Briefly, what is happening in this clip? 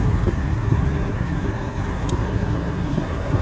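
Steady engine and road noise of a vehicle travelling along a paved highway.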